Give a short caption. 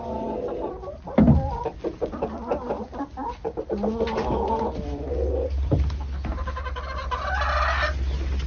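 Chickens clucking and calling.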